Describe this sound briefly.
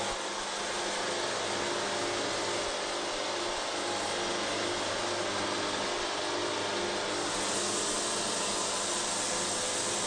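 Band sawmill running steadily as the saw head goes back to take another board off the cant.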